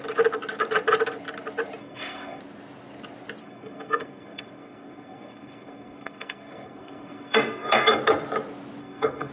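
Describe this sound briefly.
Small metallic clicks and taps of a 4 mm Allen wrench working M5 socket-head bolts that fasten a metal spindle mount to a CNC router's Z-axis carriage.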